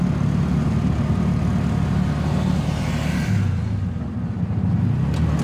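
Bajaj Maxima Z three-wheeler's single-cylinder engine running steadily on the move, with a low drone. Its note shifts lower about three and a half seconds in.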